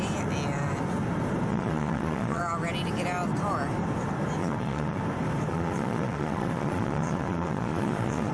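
Steady, loud road and engine noise inside a car's cabin at highway speed, heavy in the low end. Snatches of a voice come through briefly near the start and again about two seconds in.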